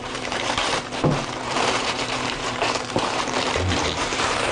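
Clear plastic bag crinkling as a folded metal microphone boom arm is handled and worked out of it, with a couple of light knocks from the arm, one a little over a second in and another about three seconds in.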